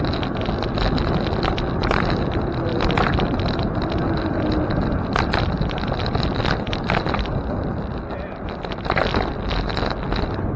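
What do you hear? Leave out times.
Bicycle being ridden: a steady rushing noise of wind and rolling, broken by irregular sharp clicks and rattles as the bike goes over bumps.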